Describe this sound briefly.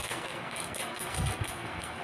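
Paper and tissue paper crackling and rustling in quick, irregular little clicks, with a few soft thumps, as hands dig through a packed cardboard box and pull out a thin paper item.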